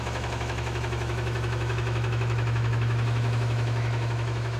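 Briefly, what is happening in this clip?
Diesel engine of a McNeilus rear-loader garbage truck running with a steady low hum as the truck moves along.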